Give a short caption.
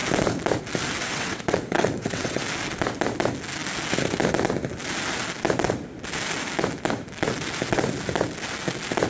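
Aerial fireworks going off in a long rapid barrage.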